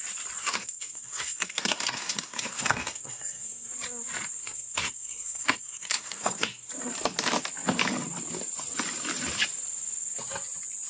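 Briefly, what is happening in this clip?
Steady high-pitched drone of insects, crickets or cicadas.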